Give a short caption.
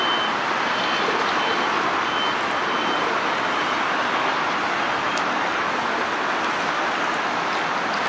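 Steady hum of road traffic on the highway bridge overhead.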